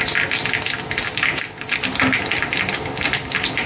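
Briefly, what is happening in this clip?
Tempering crackling in a small pan: mustard seeds, curry leaves and dried red chillies frying in hot coconut oil over a gas flame, with dense, irregular pops and spits.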